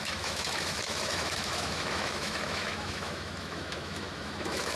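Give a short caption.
John Deere excavator's diesel engine running steadily while its bucket and thumb dig into a pile of house demolition debris, wood and sheet metal cracking and crashing.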